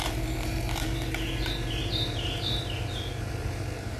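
Cordless percussion massage gun running steadily with a low hum, working again after its battery was replaced and the case closed. A few high chirps sound in the middle, and there are a couple of clicks near the start.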